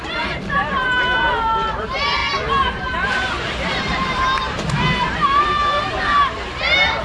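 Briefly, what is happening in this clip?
Many overlapping voices, several of them high-pitched, calling out and chattering: general crowd and team chatter around a softball field between plays.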